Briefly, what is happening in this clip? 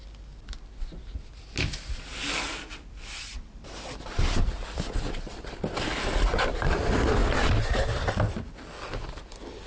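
Leather offcuts being rummaged through in a cardboard box: irregular rustling and scraping of stiff leather pieces against each other and the cardboard.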